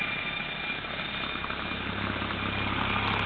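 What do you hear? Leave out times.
MD Explorer NOTAR air-ambulance helicopter hovering in to land: steady turbine and rotor noise with a constant high whine.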